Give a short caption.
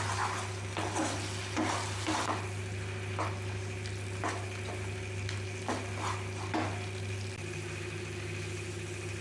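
Wooden spatula stirring and scraping thick, sticky banana halwa around a nonstick pan, in bursts of strokes with pauses between, over a steady low hum.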